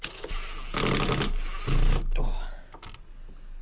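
Cordless drill with a small Phillips bit driving in a screw. It runs for about two seconds, with a rapid rattle of clicks about a second in.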